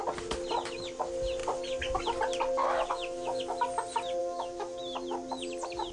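Baby chicks, Silkies among them, peeping in a brooder: a constant stream of short, high cheeps, each sliding down in pitch, several to the second.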